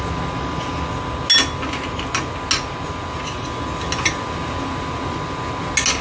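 A steel spoon clinks against a glass bowl several times while scooping out filling. The loudest clink comes about a second in, and a quick pair follows near the end, all over a steady low background hum.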